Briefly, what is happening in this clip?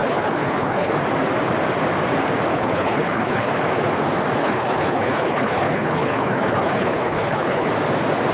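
Mountain stream rushing over rocks, a steady noise of white water.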